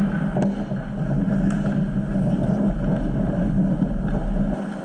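Ice hockey rink during play, picked up by a camera on the goal: a steady, loud low hum and rumble, with a few sharp clacks from sticks and puck about half a second in and again near the end.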